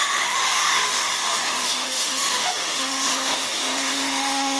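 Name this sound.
blender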